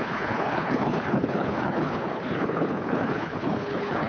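Storm wind blowing across the microphone, a steady loud rushing noise without breaks.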